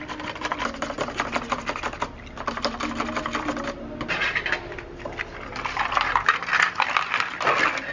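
A spoon stirring drinks in paper cups, a fast run of small clicks and scrapes, then ice cubes clattering as they are dropped into the cups, loudest a little before the end.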